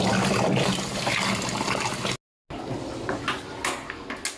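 Tap water running while freshwater mussels are rinsed. The sound cuts off abruptly about two and a half seconds in, and what follows is quieter, with a few sharp clicks and knocks.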